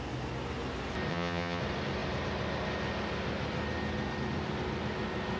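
Supercharged V8 of a Chevrolet Silverado running at idle under the open hood, a steady loud mechanical hum. About a second in it gets a little louder and a thin, steady high whine joins it.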